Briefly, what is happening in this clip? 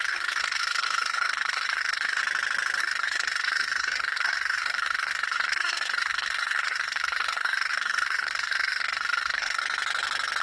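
Pop-pop boat's little steam engine putting steadily, a rapid, even stream of pops.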